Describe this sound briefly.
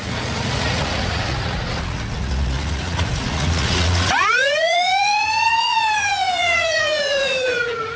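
Ambulance siren wailing.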